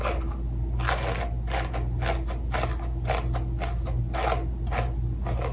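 A Tangle Teezer detangling brush raked through wet, conditioned hair in quick short strokes, about three or four a second, each a soft scratchy swish. The hair is detangling easily. A steady low hum runs underneath.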